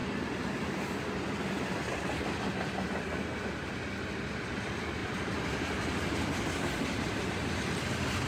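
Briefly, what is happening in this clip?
Freight train cars rolling past close by.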